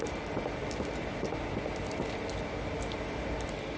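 Wooden spoon serving cooked lentils onto a silicone plate and digging into a tub of quark: a handful of soft taps and clicks in the first half, with faint wet squishing, over a low steady hum.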